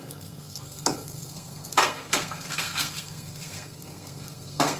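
Butter starting to melt and sizzle faintly in a nonstick kadhai while a metal spoon stirs it, scraping against the pan four times, with a steady low hum underneath.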